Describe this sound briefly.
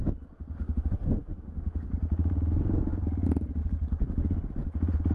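Trail motorcycle engine running steadily at low revs, a continuous chug of quick, even firing pulses.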